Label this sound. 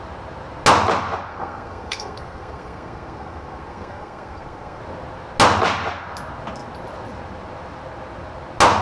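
pistol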